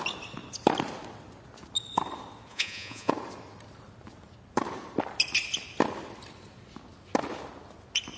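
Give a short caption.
Tennis rally on a hard court.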